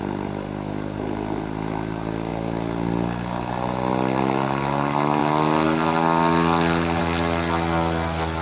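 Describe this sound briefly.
Air Tractor turboprop agricultural planes taxiing, with a steady propeller and engine drone.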